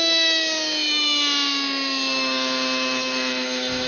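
Table-mounted router spinning a lock miter router bit: a steady high whine that drops in pitch over about the first two seconds and then holds. The motor is slowing under load as the bit cuts into the workpiece.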